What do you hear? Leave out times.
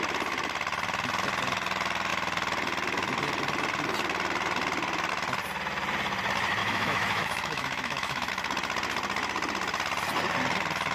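Diesel tractor engine running hard under heavy load while towing a log-laden trailer, a loud, steady, rapid knocking.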